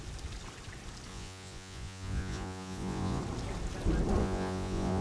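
Thunderstorm: steady rain with a low roll of thunder that builds about two seconds in and swells louder about four seconds in.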